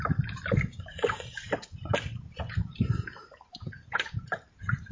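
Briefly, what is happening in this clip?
Shallow water sloshing and splashing in the bottom of a boat as hands handle a caught fish and free the hook from its mouth, with irregular small knocks and drips.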